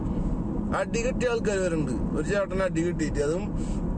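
Steady road and engine noise inside a moving car's cabin, with a person's voice talking over it from about a second in.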